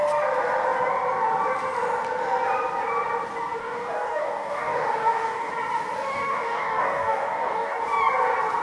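A pack of Penn-Marydel foxhounds in full cry, many hounds baying at once in long, overlapping notes. The rest of the pack is joining the hounds that first opened on the fox's line.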